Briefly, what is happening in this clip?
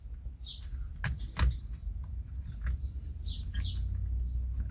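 A small bird chirping repeatedly.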